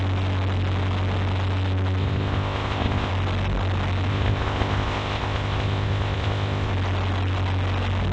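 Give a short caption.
Align T-Rex 450 electric RC helicopter in flight, heard from a camera mounted on the helicopter itself: a loud, steady drone of the spinning rotor and drivetrain, with a low, even hum underneath.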